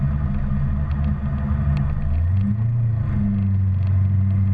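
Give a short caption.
Kawasaki 650R's parallel-twin engine running under way, heard from on board the moving motorcycle.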